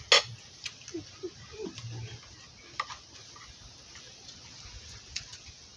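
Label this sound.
cutlery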